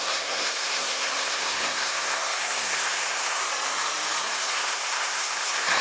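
Electric stick blender with a mini chopper bowl running steadily, grinding walnuts into a coarse meal, with a brief break just before the end.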